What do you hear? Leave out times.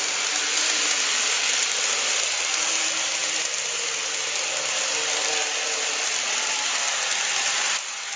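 A Seibu 9000 series model train running on its track: a steady, hissy mechanical running noise of motor and wheels with a fine rattle on the rails.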